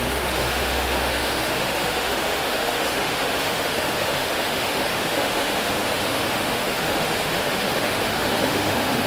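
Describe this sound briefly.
Small stream's riffle running over rocks: a steady rush of water.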